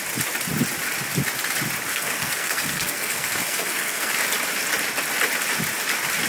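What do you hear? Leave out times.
Small hailstones pelting down onto a mulch bed.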